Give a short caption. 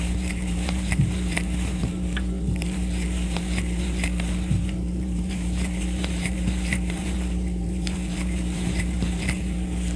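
Crochet hook and yarn handled as stitches are worked one into each stitch: faint, irregular small clicks and rubbing throughout, over a steady low electrical hum.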